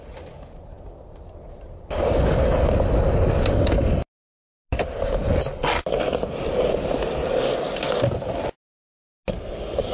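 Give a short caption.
Skateboard wheels rolling on concrete, with sharp clacks from board pops and landings. It comes in several short bursts broken by gaps of dead silence where the audio cuts out.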